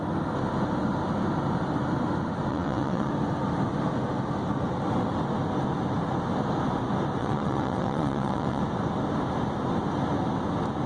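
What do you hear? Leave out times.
Steady road noise inside a moving car's cabin: tyres rolling on pavement and the engine running at an even speed, unchanging throughout.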